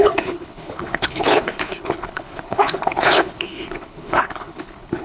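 Close-up eating sounds: a man slurping and chewing a mouthful of noodles, in short bursts, the loudest right at the start.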